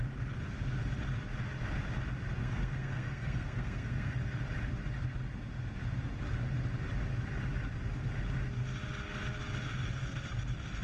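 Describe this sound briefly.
Motorcycle engine accelerating hard out of a hairpin.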